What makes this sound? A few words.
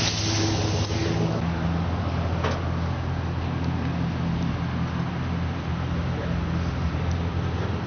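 machinery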